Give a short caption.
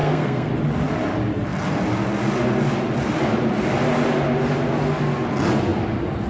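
Grave Digger monster truck's supercharged V8 engine revving, its pitch rising and falling several times as the truck drives across the arena floor.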